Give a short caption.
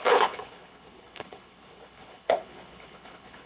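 Plastic clicks and knocks from handling a GoPro Hero 7 Black camera and the plastic packaging mount it is clipped into, as it is worked to come free.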